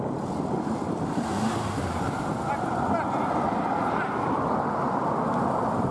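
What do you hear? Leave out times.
Steady vehicle noise: a car engine running close by, with road traffic around it.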